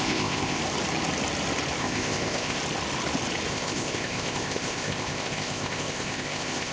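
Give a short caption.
Shallow stream running steadily, an even rushing noise.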